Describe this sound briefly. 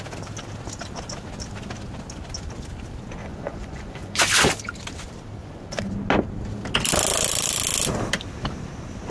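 Chopped green onion and garlic sizzling in oil in a nonstick wok, with a wooden spatula clacking and scraping against the pan.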